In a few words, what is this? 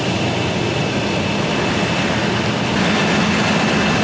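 fire engine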